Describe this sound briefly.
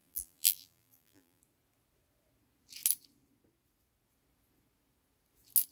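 Hong Kong ten-cent coins clinking against one another as they are handled and set down one by one. There are a few short clicks.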